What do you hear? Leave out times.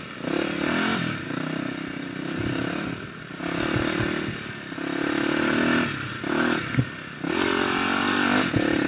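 Kawasaki dirt bike engine revving up and down as it is ridden over a rough trail, with clatter and knocks from the bike hitting bumps.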